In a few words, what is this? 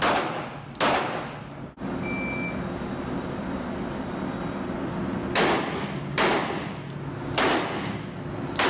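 gunshot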